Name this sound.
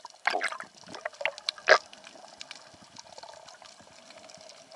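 water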